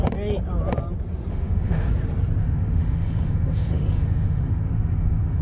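Handling noise from a camera being repositioned inside a car: two sharp clicks about half a second apart near the start, with a few murmured words. A steady low rumble of the car cabin runs underneath.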